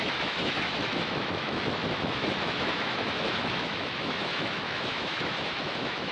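Steady rush of wind buffeting the microphone of an action camera strapped to a red parrot's back as the bird flies.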